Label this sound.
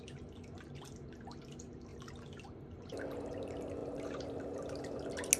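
water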